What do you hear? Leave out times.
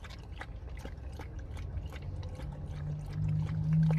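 Dog lapping water from the plastic trough of a portable travel water bottle, a quick, irregular run of small laps.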